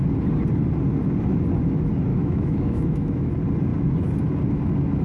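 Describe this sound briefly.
Steady, deep cabin roar of a Boeing 737-800's CFM56-7B engines and the airflow over the airframe, heard from a seat over the wing on approach with flaps extended, with a faint steady hum on top.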